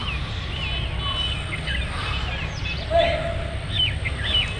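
Small birds chirping: repeated short, curved high calls, several overlapping, over a steady low outdoor rumble with wind on the microphone. A short, lower tone stands out about three seconds in.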